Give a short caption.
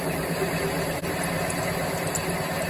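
Drill press running steadily, a hole saw cutting into a thick slug of cast scrap aluminium: a constant motor hum with the grind of the cutter.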